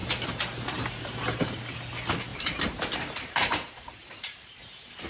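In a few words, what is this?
plant pots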